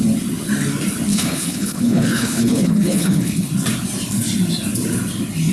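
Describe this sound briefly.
Muffled, indistinct voices talking, with two light clicks late on.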